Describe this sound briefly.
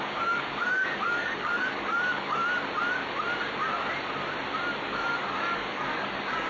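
Three-week-old Pembroke Welsh corgi puppy whining.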